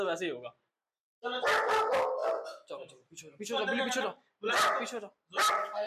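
A dog barking several times in short bouts, the first starting about one and a half seconds in.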